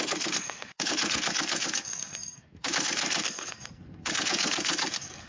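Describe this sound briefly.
M2 Browning .50 caliber heavy machine gun firing belt-fed in short bursts, about seven bursts of rapid, evenly spaced shots, each trailing off in echo before the next.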